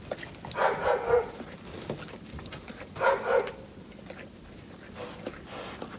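Black wolf licking its forepaw to groom itself: short bouts of wet licking strokes, one about half a second in and another about three seconds in.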